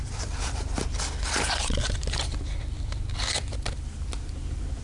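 Tarot deck boxes and cards being handled: scattered rustles, scrapes and small clicks of cardboard and card stock, with a heavier knock about two seconds in.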